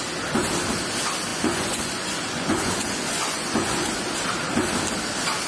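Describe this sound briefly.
CNC fence-mesh welding machine running.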